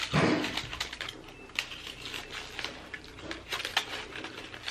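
Aluminum foil wrapped around a burrito crinkling as it is picked up and handled: a dense run of small crisp crackles, with a short low sound about half a second in.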